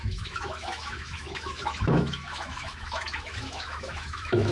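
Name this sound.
water spray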